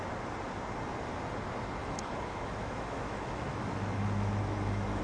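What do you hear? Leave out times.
Steady rumble and hiss of a Boeing 757-200 jet airliner on final approach.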